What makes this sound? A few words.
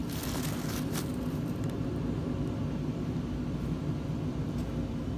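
tissue paper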